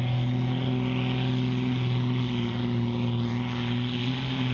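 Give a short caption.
Ford pulling tractor's diesel engine running flat out under full load as it drags the weight-transfer sled, a steady heavy drone.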